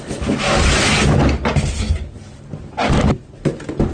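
Cardboard scraping and rubbing as a boxed kit is slid out of a tight cardboard shipping carton, a long scrape in the first second and a half, then a few short knocks near the end.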